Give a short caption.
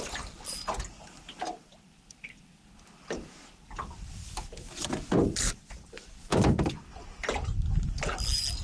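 Knocks, clicks and clatter from fishing gear being handled in a small boat, over a low rumble.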